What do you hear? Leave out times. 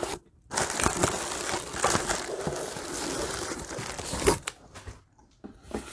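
Packing tape tearing off a cardboard shipping box, the flaps being pulled open and bubble wrap crinkling around the package inside.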